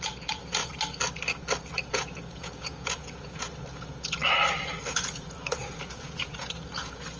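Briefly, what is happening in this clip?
A person eating seonji haejangguk close to the microphone: many small wet chewing clicks and spoon taps against the bowl.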